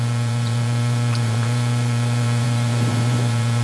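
Steady low electrical mains hum with a faint buzz of evenly spaced higher overtones, and a faint tick about three seconds in.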